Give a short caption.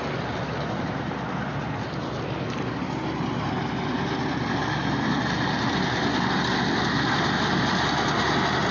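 Tracked rice combine harvester running steadily while cutting paddy.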